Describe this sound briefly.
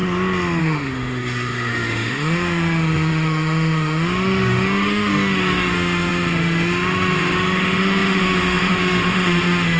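Snowmobile engine under way.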